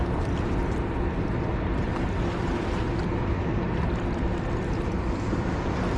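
A boat's motor running steadily, a low even rumble, with wind and water noise over it.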